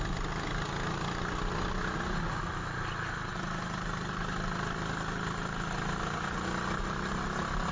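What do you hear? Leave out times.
Go-kart engine heard from a camera on the kart, its pitch rising and falling as the driver accelerates out of corners and lifts off into them, over a steady low rumble.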